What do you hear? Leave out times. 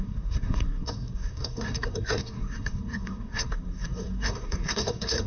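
Hand tools clicking and clinking on metal as a bolt is driven home to fix a steering-wheel boss kit onto a car's steering column, in uneven runs of sharp clicks.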